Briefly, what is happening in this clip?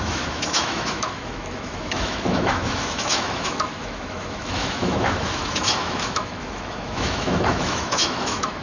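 Automatic wire mesh panel welding machine running in its cycle.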